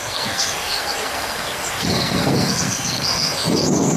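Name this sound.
birds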